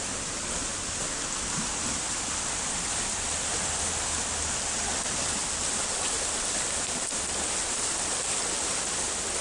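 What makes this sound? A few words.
stream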